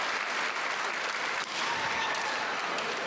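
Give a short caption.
Large audience applauding steadily, a dense patter of many hands clapping.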